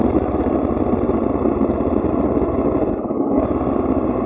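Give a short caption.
Motorcycle riding on a wet road, engine running with steady wind and road noise that slowly fades as the bike slows down, the engine note falling in pitch.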